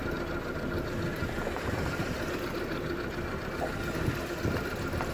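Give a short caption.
Outboard motor running steadily at low trolling speed: an even hum with a constant whine over a low rumble.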